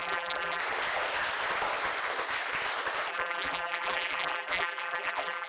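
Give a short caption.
Audience applauding.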